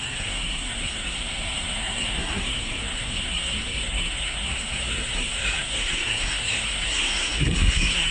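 Steam locomotive rolling slowly past close by, tender first: a steady hiss and rumble with no clear exhaust beat.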